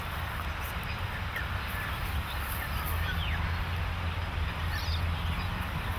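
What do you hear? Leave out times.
Outdoor ambience: a steady low rumble with scattered short bird calls over it.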